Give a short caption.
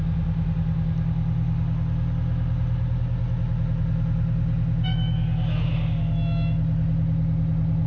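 Engines of fire trucks and an ambulance running as they roll slowly past in a steady line.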